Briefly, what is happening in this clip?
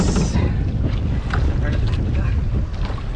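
Wind buffeting the microphone over a steady low rumble from a small outrigger boat, with scattered knocks and splashes as a bigeye trevally is landed by hand over the side.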